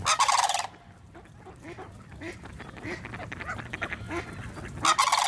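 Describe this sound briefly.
Sandhill cranes calling.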